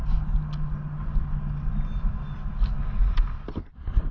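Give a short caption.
Steady low rumble with scattered small clicks and knocks from fishing tackle being handled on the boat.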